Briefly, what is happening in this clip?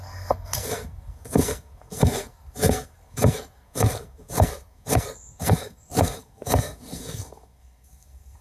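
Large kitchen knife cutting fresh ginger root on a wooden cutting board.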